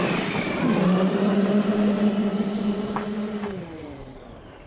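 Traxxas X-Maxx RC monster truck's brushless electric motor whining at speed as it drives off over snow on paddle tires. The whine holds a steady pitch, then drops and fades about three and a half seconds in as the truck slows and gets farther away.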